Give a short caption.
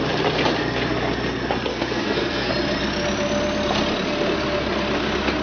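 A motor running steadily.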